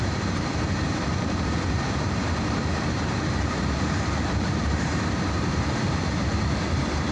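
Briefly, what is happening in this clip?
A long Indian Railways freight train of open-top wagons rolling past at close range: a loud, steady rumble of wheels on rail.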